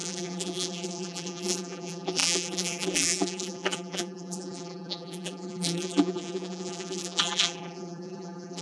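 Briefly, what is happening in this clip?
Handling noise of the recording phone: scattered sharp clicks and knocks, a few of them loud, with faint rubbing over a steady low hum.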